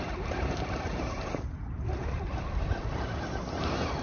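Wind rumbling on the microphone, with the faint crunch and clicks of an Absima Sherpa RC crawler's tyres working slowly over gravel and stones.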